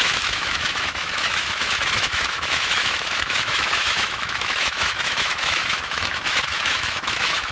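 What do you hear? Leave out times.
Steady rushing wind and road noise from a motorcycle at highway speed, heard on a camera mounted on the bike, with the engine and tyres rumbling low underneath.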